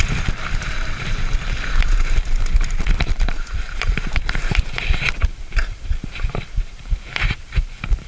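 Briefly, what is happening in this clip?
Wind buffeting the action camera's microphone over the rumble and rattle of a Cannondale Claymore mountain bike riding fast down a dirt trail, with sharp knocks as it hits bumps.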